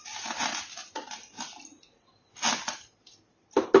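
Spatula stirring rice through watery chicken stock in a large pot, wet swishing and scraping strokes. The stirring pauses about halfway, with a few louder strokes near the end.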